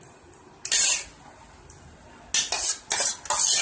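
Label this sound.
spoon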